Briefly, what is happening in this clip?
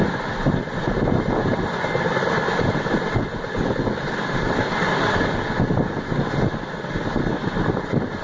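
Running noise of an LHB passenger coach at speed, heard from inside the train: a steady rumble of wheels on rail with constant irregular clatter and rattling.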